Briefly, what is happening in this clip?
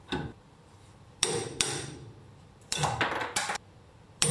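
Hammer striking a chisel wedged against a screwdriver's red plastic handle, which is clamped in a bench vise, to split the old handle off. A few light taps come first.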